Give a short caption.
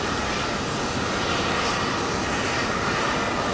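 Boeing 737-900ER's CFM56-7B turbofan engines running at taxi power.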